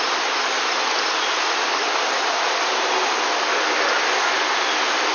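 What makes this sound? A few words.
rain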